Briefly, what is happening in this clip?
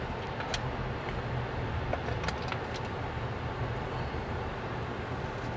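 A car driving, a steady low hum of engine and road noise.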